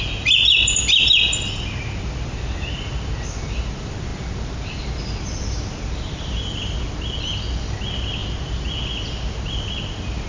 Smetanovy sady, Olomouc
early morning in Smetanovy sady